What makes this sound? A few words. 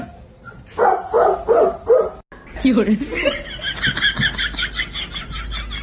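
dog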